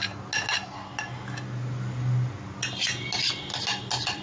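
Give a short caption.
Metal spoon clinking and scraping against the rim of a glass bowl as thick batter is scraped out: many quick, sharp clinks.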